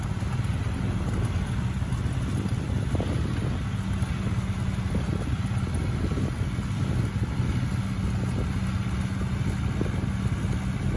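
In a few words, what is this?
tractor engine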